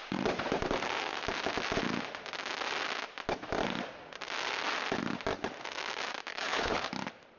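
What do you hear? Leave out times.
Consumer firework battery (cake) firing in quick succession: shots launch and burst overhead with sharp bangs and dense crackling.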